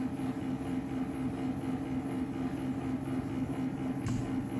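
Stepper motors of a DIY CO2 laser cutter's gantry humming steadily as a GRBL homing cycle drives the gantry toward its home corner. A sharp click comes about four seconds in.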